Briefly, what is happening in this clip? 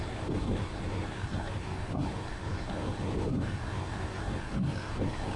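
Wind buffeting the camcorder microphone: irregular low rumbles and thumps over a steady hum.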